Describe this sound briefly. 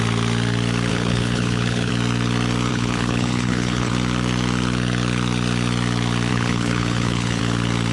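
Massey Ferguson 9500 tractor's diesel engine running hard and steady under heavy load while pulling two 8x8 harrows through the soil.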